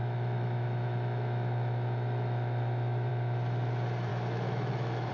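Drill press motor running steadily, its 1-inch Forstner bit being fed down to bore a hole in a wooden board. It gives a steady machine hum with a strong low drone.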